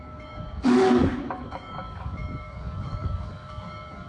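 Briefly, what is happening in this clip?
Steam whistle of Union Pacific Big Boy No. 4014, blown as the locomotive departs.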